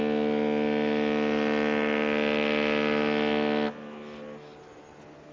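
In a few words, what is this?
ship horn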